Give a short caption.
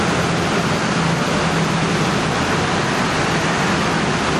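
Massed traffic of hundreds of small motor scooters streaming past together: a steady, unbroken wash of engine drone and tyre hiss on the wet road, with a low engine hum underneath.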